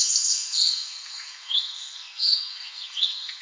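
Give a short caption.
Songbirds singing continuously: overlapping chirps, short whistles and rapid high trills.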